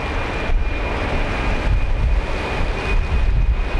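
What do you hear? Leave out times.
Boeing 767-300's twin General Electric CF6-80C2 turbofan engines at takeoff power during the takeoff roll.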